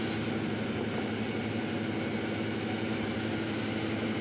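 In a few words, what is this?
machinery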